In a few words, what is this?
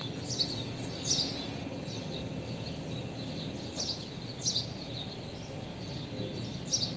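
bird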